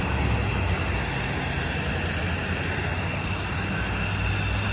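Steady low hum of idling vehicle engines at a roadside stop, with a faint steady high tone above it.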